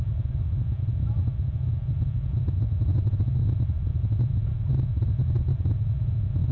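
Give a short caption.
Steady low rumble of wind buffeting an outdoor nest-camera microphone.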